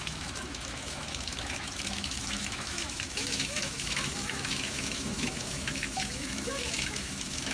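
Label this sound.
running water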